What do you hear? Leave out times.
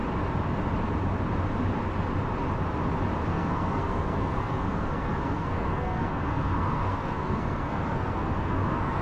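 Lorry driving at a steady motorway speed: a steady low engine drone with even tyre and wind noise.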